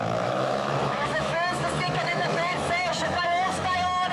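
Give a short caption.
Several speedway solo motorcycles' single-cylinder engines racing, their pitch rising and falling over and over as the riders open and close the throttle around the track.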